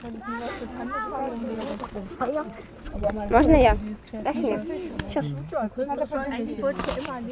Heessener Wald, Hamm, Germany - playing with mic and headphone
during the picknick we explore mic and headphone further...